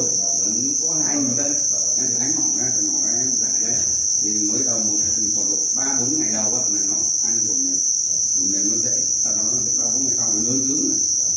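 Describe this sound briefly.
Dense chorus of farmed black crickets chirping without pause, a continuous high-pitched trill from the rearing bins.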